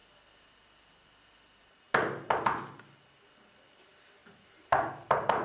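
Knocking on a panelled door: two rounds of three sharp knocks, about two and a half seconds apart, the first starting about two seconds in, each knock ringing briefly in the room.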